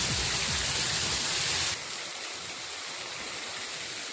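Heavy rain pouring down as a steady, dense hiss. It drops abruptly quieter about two seconds in, then keeps on steadily.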